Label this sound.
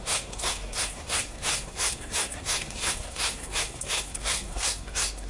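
spray bottle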